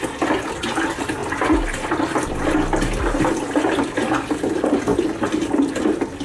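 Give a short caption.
A 2-liter bottle of Sprite being poured into a large beverage dispenser of lemonade.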